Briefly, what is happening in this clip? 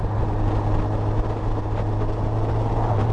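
Sport motorcycle engine running steadily at cruising speed.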